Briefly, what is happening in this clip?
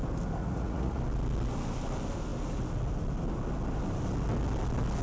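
Motorboat engine running steadily, with wind buffeting the microphone in a loud, low rumble.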